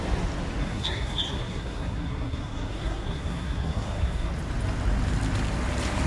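European city street ambience on wet roads: a steady low rumble of traffic, with a few short high chirps early on and a car passing near the end, its tyres hissing on the wet road.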